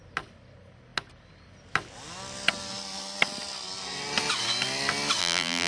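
Three sharp knocks, then a chainsaw starts up about one and a half seconds in and is revved again and again, its pitch rising with each rev and getting louder in the second half.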